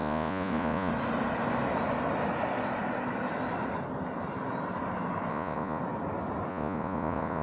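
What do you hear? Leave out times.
Cars driving around a roundabout, their engine and tyre noise rising and easing as they pass.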